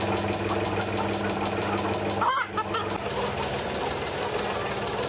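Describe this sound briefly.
A machine running steadily with a constant hiss and low hum.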